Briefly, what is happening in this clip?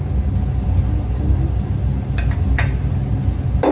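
Spatula clicking and scraping against a plate and frying pan as tomato slices are pushed into the pan.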